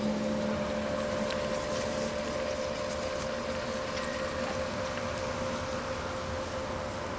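Steady mechanical hum of a motor running, with two constant tones, one low and one higher, over an even rushing noise; the lower tone fades for a while in the middle.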